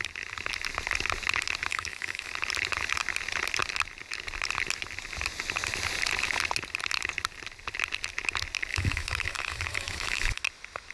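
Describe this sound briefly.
Floodwater rapids rushing and spraying around a river raft, heard from inside the boat as a dense crackling hiss with a low rumble.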